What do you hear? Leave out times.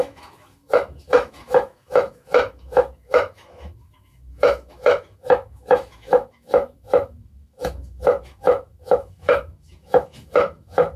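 Kitchen knife chopping food on a wooden cutting board.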